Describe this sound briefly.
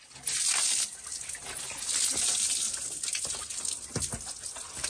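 Water splashing and dripping as a wet horse is washed down.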